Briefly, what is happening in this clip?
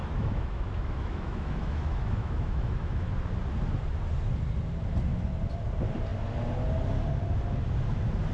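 A car driving along a road: a steady low rumble of engine, tyre and wind noise, with wind buffeting the microphone.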